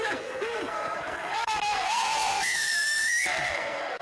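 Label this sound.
whistle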